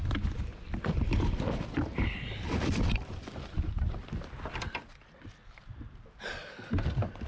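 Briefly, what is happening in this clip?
Footsteps on a dry forest floor littered with sticks and deadfall: irregular crunches, snaps and knocks as a hiker picks his way downhill.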